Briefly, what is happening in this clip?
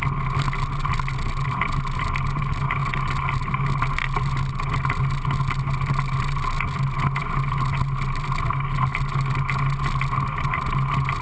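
Mountain bike rolling fast down a gravel trail, heard from a camera mounted on the bike: a loud, steady rush of wind on the microphone and tyre noise on the gravel.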